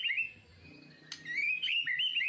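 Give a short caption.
White-rumped shama (murai batu) singing. It opens with varied whistled phrases.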